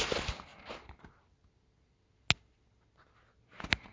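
A phone being handled: about a second of rustling, then a single sharp tap about two and a half seconds in and a couple of quick taps near the end.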